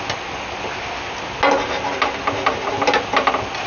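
Spatula clicking and scraping against a nonstick frying pan as slices of bread are lifted and turned in melted butter: a string of sharp clicks starting about one and a half seconds in, the first the loudest, over a faint steady sizzle.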